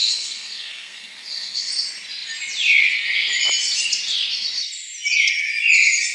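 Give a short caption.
Several songbirds singing at once: overlapping chirps, whistles and short trills.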